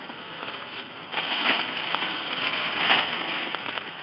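Black plastic bag rustling and crinkling close to the microphone as it is handled by hand, in short bursts starting about a second in, over a steady hiss of light rain.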